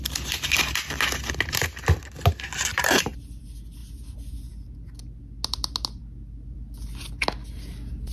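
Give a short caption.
Plastic wrap being torn and peeled off an L.O.L. Surprise ball by fingernails. Scattered sharp clicks and taps come first.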